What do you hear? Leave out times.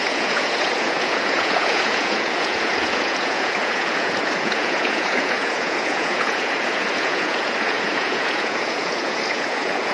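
Shallow, stony river rushing and splashing steadily over rocks and gravel.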